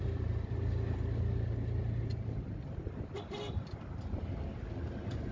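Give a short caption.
Vehicle engine running while driving, its pitch rising and falling with speed.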